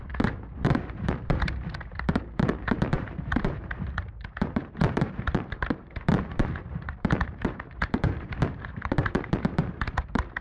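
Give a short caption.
Fireworks display.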